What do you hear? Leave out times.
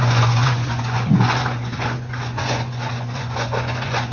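Kitchen knife scraped back and forth across a whetstone in quick repeated strokes, over a steady low hum.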